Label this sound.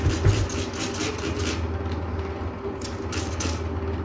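spray bottle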